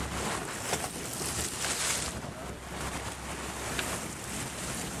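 Wind buffeting the microphone over sea water sloshing and splashing against the side of a boat, with a couple of brief knocks.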